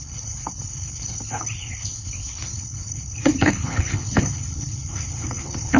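Steady high chirring of insects in the grass, with several sharp clicks and knocks from handling gear midway through and again near the end.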